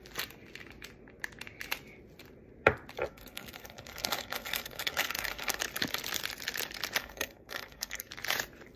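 Clear plastic bag crinkling and rustling as it is handled, the crackling densest in the second half, with one sharp snap about two and a half seconds in.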